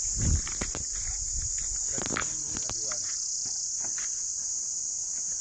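Steady, high-pitched insect chorus droning from the forest, with scattered footsteps and small knocks on the dirt track and one sharp clack about two seconds in.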